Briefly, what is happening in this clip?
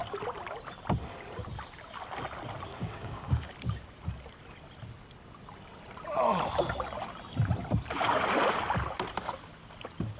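Kayak being paddled: paddle blades swishing and splashing through the water in uneven strokes, with scattered knocks against the kayak's hull.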